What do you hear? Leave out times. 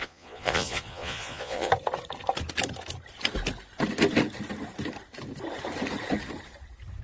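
Water splashing and sloshing around a spearfisher wading and swimming, with many sharp splashes and knocks.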